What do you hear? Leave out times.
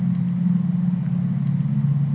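A steady low rumbling drone that swells and eases slightly, with no beat or distinct strikes.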